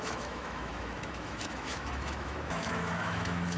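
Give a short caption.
Metal tools scraping and clicking against the clay wall of a street tandoor as baked samosas are pried off into a wire skimmer, over steady street background noise.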